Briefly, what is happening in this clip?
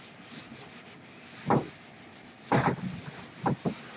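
A whiteboard being wiped clean with a cloth: a run of quick hissy rubbing strokes, broken by several short, louder thumps against the board.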